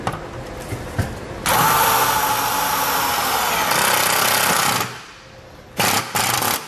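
Cordless impact driver running a self-tapping screw into the car's sheet-metal underbody. It makes one run of about three seconds, then two short bursts near the end to snug the screw down.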